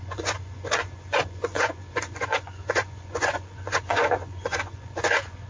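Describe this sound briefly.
Kitchen knife cutting tender moringa (drumstick) pods into small pieces on a cutting board.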